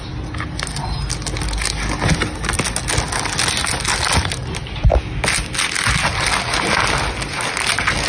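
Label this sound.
plastic wrap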